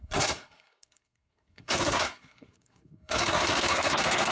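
M4-style carbine firing on full auto: a short burst, a second short burst about two seconds in, then a longer sustained burst of about a second and a half near the end.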